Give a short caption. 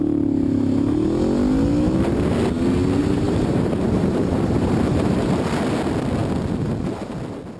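Wind rushing over a helmet-mounted camera at road speed, with a Honda VFR750's V4 engine running underneath.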